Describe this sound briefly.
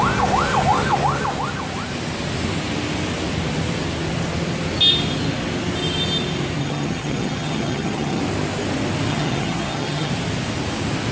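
A siren in a fast yelp.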